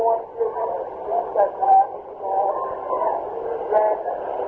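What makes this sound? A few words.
voice recording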